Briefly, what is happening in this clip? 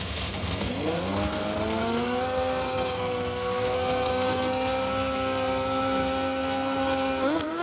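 Drag-racing doorslammer engines running loudly at the starting line.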